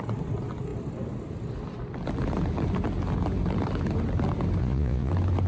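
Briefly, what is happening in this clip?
Walking in light rain: irregular footsteps on wet pavement with scattered small ticks and a sharp click.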